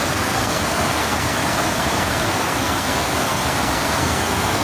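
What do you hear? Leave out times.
A small mountain stream rushing and splashing steadily over rocks in a constant, even roar of water.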